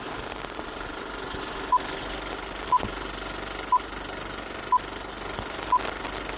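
Film countdown leader beeping: six short beeps of the same pitch, one each second, starting about one and a half seconds in, over a steady background hiss, with a single sharp click near the middle.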